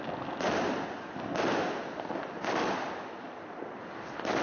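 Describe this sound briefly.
Aerial fireworks bursting in a steady barrage.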